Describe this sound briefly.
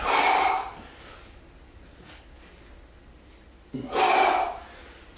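A man breathing out hard through the mouth as he works through ab roll-ups.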